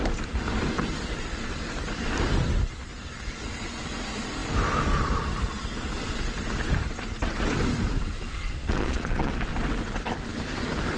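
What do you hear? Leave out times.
YT Decoy electric mountain bike ridden down a dirt trail: a steady rush of riding noise with frequent knocks and rattles as the bike runs over bumps.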